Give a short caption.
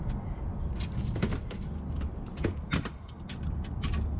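Irregular sharp metallic clicks and clinks of a ratchet and socket being fitted to and turned on a Subaru WRX STI's rear differential plug, over a steady low hum.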